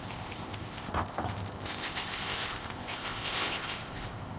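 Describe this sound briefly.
Light clinks and knocks of kitchenware being handled and set down.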